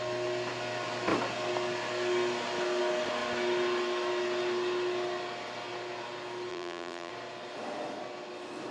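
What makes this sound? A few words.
drone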